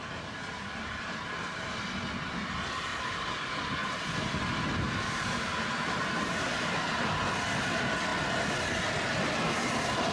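Steam train double-headed by two 0-6-0 saddle tank locomotives running on the line, growing steadily louder as it approaches.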